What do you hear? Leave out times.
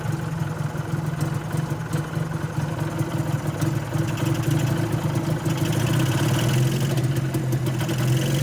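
Polaris snowmobile's fan-cooled twin-cylinder two-stroke engine idling steadily, with the hood open.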